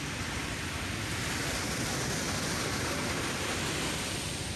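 Gentle ocean surf on a sandy beach: small waves breaking and washing up the shore as a steady rush, swelling in the middle and easing again toward the end.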